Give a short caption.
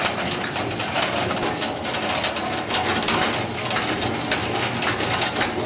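Antique washing machine's drive mechanism running: gears, chain and linkages clattering steadily with many clicks and knocks.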